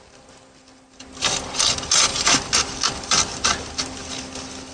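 Metal shovel scraping and raking coals and ash across the bottom of a steel fire pit, making a quick run of scrapes and clinks that starts about a second in and tapers off.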